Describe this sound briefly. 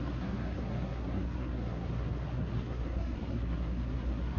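Small motorboat running under way: a steady engine hum with water rushing past the hull and wind buffeting the microphone.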